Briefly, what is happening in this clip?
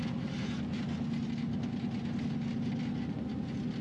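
Off-road rock-crawling vehicle's engine running steadily at low speed, loud and close.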